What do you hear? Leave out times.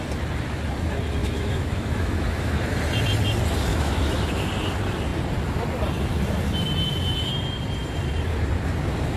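Road traffic running steadily.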